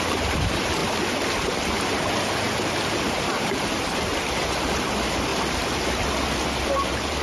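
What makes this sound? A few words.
river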